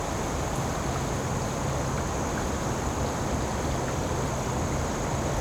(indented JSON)
{
  "title": "Palisades W Trail, Atlanta, GA, USA - Calm River",
  "date": "2020-10-01 16:42:00",
  "description": "A calm section of the Chattahoochee river. Water and insects are audible throughout the recording. There's a constant hum of traffic in the background due to close proximity to the highway.\nRecorded with the unidirectional microphones of the Tascam Dr-100miii. Minor EQ was done in post to reduce rumble.",
  "latitude": "33.88",
  "longitude": "-84.44",
  "altitude": "237",
  "timezone": "America/New_York"
}